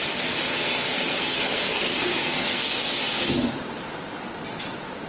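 Tap water running at a sink while hands are rinsed, a steady hiss that stops suddenly about three seconds in with a soft knock as the tap is shut off.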